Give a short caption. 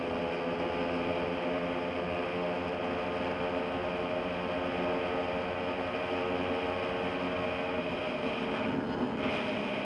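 Motorcycle engine running at road speed under onboard wind and road noise.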